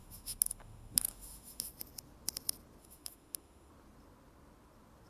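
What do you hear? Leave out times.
Scattered light clicks and ticks over a quiet background.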